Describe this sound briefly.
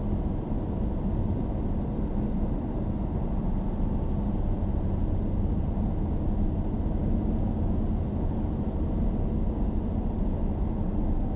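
Steady road noise of a car driving on a highway: a low, even rumble of tyres and engine that holds level throughout.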